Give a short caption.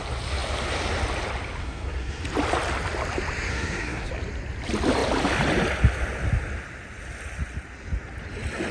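Small waves of a calm sea lapping and washing onto a sandy shore.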